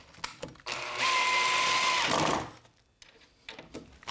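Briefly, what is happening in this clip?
Cordless drill-driver driving screws into a 9mm plywood track bed.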